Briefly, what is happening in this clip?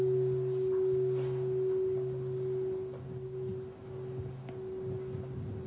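A Buddhist bowl bell (mindfulness bell), struck just before, rings on and slowly fades.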